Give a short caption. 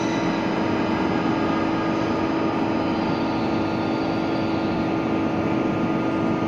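Steady machine hum with several steady tones from a CNC plasma and oxy-fuel gantry cutting machine in a factory hall, with faint high whines that waver.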